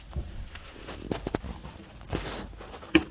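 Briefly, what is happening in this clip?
Hand-handling noises while adhesive tape is repositioned on an opened TV panel: scattered light clicks and taps.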